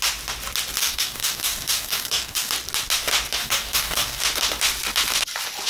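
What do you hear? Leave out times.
Bubble wrap popped by hand.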